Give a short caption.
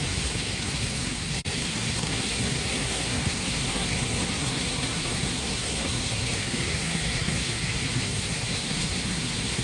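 Band sawmill running and its vertical band blade cutting lengthwise through a large log.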